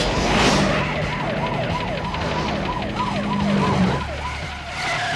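Police car siren yelping, its pitch sweeping up and down two to three times a second, over the steady drone of a car engine at speed that drops away about four seconds in. Near the end the siren settles into one held tone.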